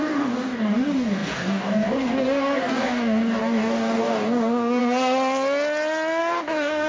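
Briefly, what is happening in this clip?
Several hillclimb race cars accelerating hard uphill in a series of short cut-together clips. The engines rev up and drop back at each gear change.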